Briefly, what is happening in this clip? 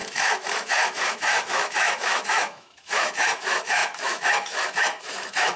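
Antique hand saw cutting a wooden board held in a vise, with quick, even back-and-forth strokes. Two spells of sawing with a short pause between them.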